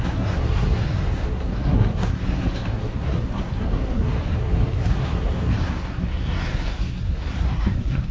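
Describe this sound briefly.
Wind buffeting the camera microphone on a sailboat's deck as a steady low rumble, with scattered small knocks and rustles of rope being handled at the boom.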